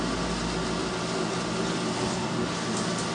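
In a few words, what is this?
paper shredder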